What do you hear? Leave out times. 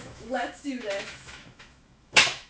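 Metal hockey card tins being handled and opened on a glass counter: scattered sharp clicks and knocks of tin and lid.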